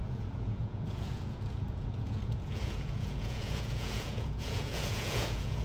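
Thin plastic shopping bag rustling and crinkling as it is handled, heaviest in the second half, over a steady low hum.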